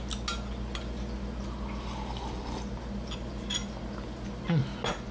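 Metal teaspoon clinking lightly against a glass tea mug a few times, with one sharper clink a little after four and a half seconds in.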